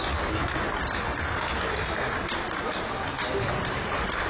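Table tennis balls clicking off paddles and tables from several games at once, irregular sharp ticks about two or three a second, over a low murmur of voices.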